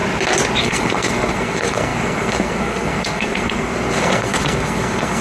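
Scattered light clicks and taps from makeup items and brushes being picked up and handled: a sharper knock about half a second in and a quick run of small ticks around three seconds in.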